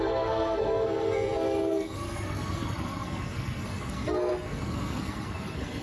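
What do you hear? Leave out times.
Freight diesel locomotives rumbling past at a grade crossing while a train horn chord sounds: a long blast, three short blasts.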